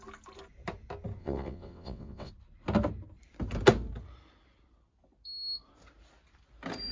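Condensate water emptying from a heat pump tumble dryer's water tank into a stainless steel sink, with splashing and a couple of hard knocks as the tank is handled. After a short quiet gap comes a brief high beep, then the tumble dryer running with a faint high whine.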